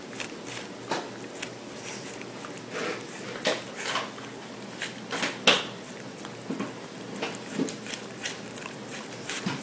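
Miniature pinscher puppy eating a frozen dog ice cream treat: faint, irregular chewing and mouth smacks, the loudest about five seconds in.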